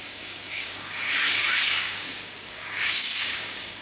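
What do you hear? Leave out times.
Laser cutting machine's cutting head hissing steadily with its assist gas as it cuts.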